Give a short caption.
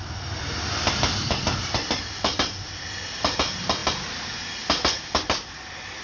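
Seven Stars in Kyushu cruise train passing a level crossing.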